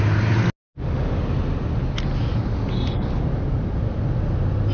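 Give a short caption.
Steady road-traffic noise and wind rushing over the action camera's microphone as the bicycle rides along a road, with a low rumble of passing motor vehicles.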